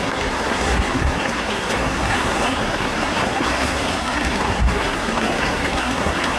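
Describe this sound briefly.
Shallow mountain stream trickling over rocks.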